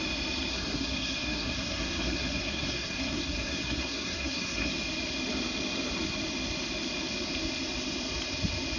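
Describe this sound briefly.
Hot oil sizzling steadily as goat legs deep-fry in a large iron kadai.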